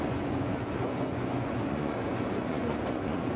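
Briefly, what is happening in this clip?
Electric local train on the Izuhakone Railway Sunzu Line running between stations, heard from inside the train: a steady rumble of wheels on rail with a low hum.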